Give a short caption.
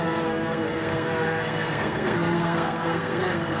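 A fishing boat's engine running with a steady drone, with deck noise of the net being hauled in over it.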